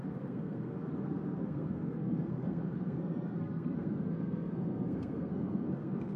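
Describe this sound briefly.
Steady drone of engine and tyre noise inside a moving car's cabin, at an even level throughout.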